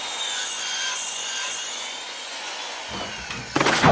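Wood scraping and rubbing, starting as a low rumble and swelling into loud scrapes about three and a half seconds in, as a wooden floor hatch under straw is pushed open from below. Before it there is a steady hiss with high, thin wavering tones.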